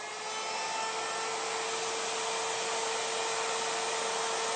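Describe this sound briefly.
Router in a benchtop router table running with a steady high whine while a pine board is fed past the bit.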